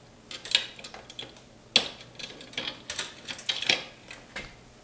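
Dishwasher door-tensioning cable being unhooked from the pegs on the machine's metal frame and pulled free: a series of light metallic clicks and rattles, with a few sharper ticks, the loudest about two seconds in.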